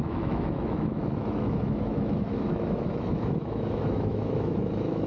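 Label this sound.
helicopter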